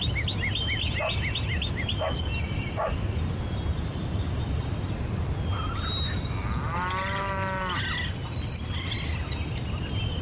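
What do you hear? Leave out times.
Farmyard animal and bird sounds.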